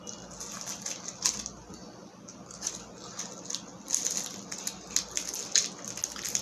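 A small foil wrapper crinkling and crackling as fingers handle and pick at it, in irregular sharp little clicks.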